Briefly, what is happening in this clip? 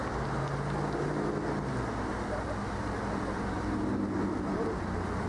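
Heavy city street traffic at an intersection: cars and taxis driving past with a steady road noise. Engines rise in pitch several times as vehicles pull through.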